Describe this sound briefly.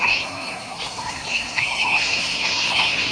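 Many birds chirping and calling at once in quick down-slurred notes, over a steady high insect drone.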